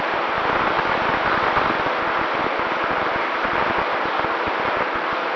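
Steady rush of wind noise on the onboard camera of a Mini Talon FPV plane, with irregular low buffeting rumbles on the microphone.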